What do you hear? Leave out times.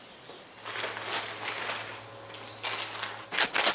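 A towel is shaken out and laid on a bench.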